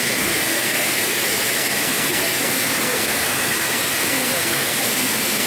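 Waterfall: water falling over a rock face, an even, steady rush of noise.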